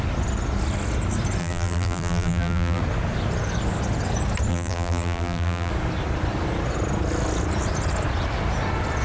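Low rumble of wind on the microphone, with small birds chirping now and then in short high bursts and a single sharp click about four and a half seconds in.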